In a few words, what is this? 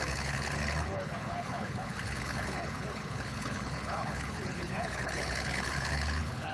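tractor engine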